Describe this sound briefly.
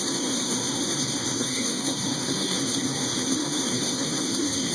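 MSR WhisperLite liquid-fuel stove burning 91% isopropyl alcohol through a kerosene (K) jet drilled out to about 0.8 mm, giving a steady, even burner rush. It is not as loud as the stove running on white gas.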